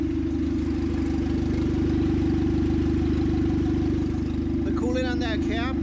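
Turbo Honda Civic's D16 four-cylinder engine idling steadily while its cooling system is burped through a funnel on the radiator after a fresh coolant and thermostat change.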